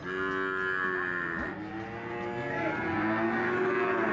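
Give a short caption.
Cattle mooing: two long, drawn-out moos.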